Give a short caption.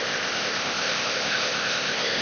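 Small waterfall spilling in thin streams down a rock face: a steady rush and splash of falling water.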